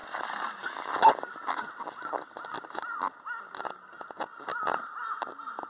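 A flock of birds calling over one another, many short calls overlapping without pause. A single sharp tap stands out about a second in.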